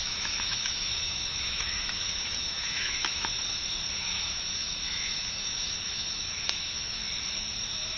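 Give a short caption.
Forest insects trilling steadily in several high-pitched tones, with a few sharp clicks scattered through.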